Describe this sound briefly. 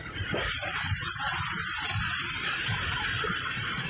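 Passenger train running, heard through an open carriage window: a steady rushing hiss of air and wheels with irregular low clacks from the track. The rush dips briefly a few times.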